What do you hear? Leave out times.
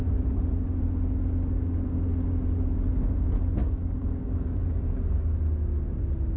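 Car engine running with low road rumble, heard from inside the cabin while driving; the engine note stays mostly steady.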